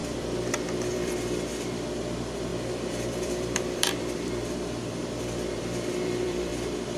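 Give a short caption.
Steady low hum of an electric motor running idle.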